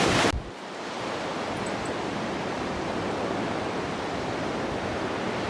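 Strong wind buffeting the microphone in loud low gusts, cut off abruptly about half a second in, followed by a quieter, steady rush of wind.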